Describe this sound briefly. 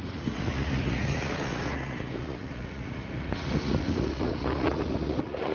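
Steady rushing roar of wind buffeting the microphone while moving along a road, with road and traffic rumble underneath.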